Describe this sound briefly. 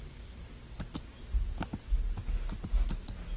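Scattered sharp clicks and taps throughout.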